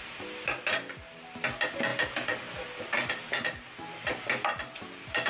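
A plastic spoon scraping and clacking against a non-stick frying pan in about five quick bursts while bitter gourd and egg are stir-fried, over a steady sizzle.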